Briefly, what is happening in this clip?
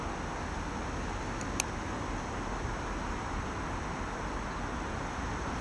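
Steady outdoor rumble of distant traffic and trains, broken by two short sharp clicks.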